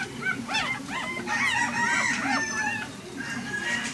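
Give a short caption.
A litter of young puppies squealing and whimpering: many short, high squeaks that rise and fall, overlapping one another all the way through.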